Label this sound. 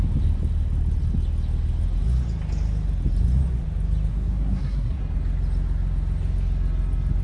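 vehicle engine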